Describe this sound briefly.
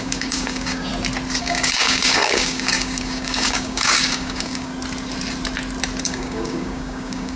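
Scattered clicks and taps of plastic tubing and connectors being handled and fitted.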